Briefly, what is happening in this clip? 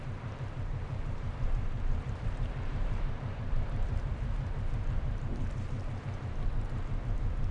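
Deep, steady engine drone of a large MSC container ship passing close by, with a fast pulsing beat and a wash of water noise.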